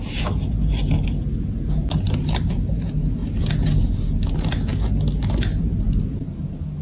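Plastic bag full of crushed pressed powder crinkling and crunching as gloved fingers press and handle it: irregular crackles and clicks that ease off about six seconds in.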